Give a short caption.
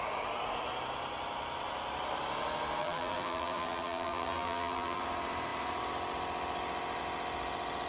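Radio-controlled model tractors straining against each other in a tractor pull.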